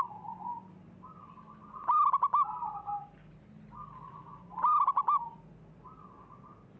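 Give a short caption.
Zebra dove (perkutut) singing.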